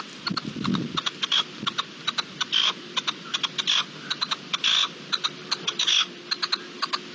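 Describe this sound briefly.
Red-legged partridge calling.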